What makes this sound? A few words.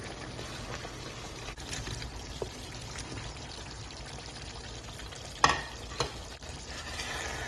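frying food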